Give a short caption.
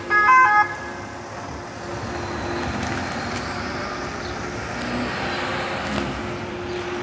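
Ambulance engine running with a steady hum.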